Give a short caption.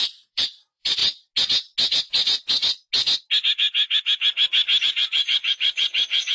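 Long-tailed shrike singing loudly.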